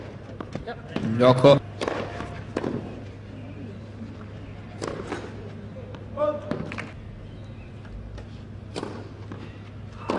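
Sharp racket-on-ball hits of a tennis rally spaced a few seconds apart. A short loud shout comes about a second in, and a briefer voice call near the middle.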